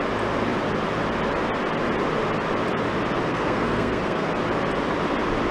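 Steady background noise with a faint low hum, unchanging throughout.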